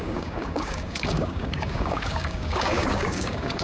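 Kayak paddle strokes: the paddle blades dip and splash in the water about every second and a half.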